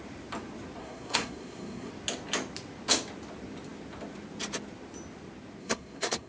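Small ratchet spanner clicking as a bolt on a lawnmower handle is tightened, in scattered sharp clicks about half a second to a second apart.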